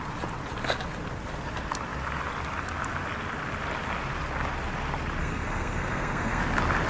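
Steady outdoor background noise with a low rumble, typical of wind on the microphone, and a few faint short ticks.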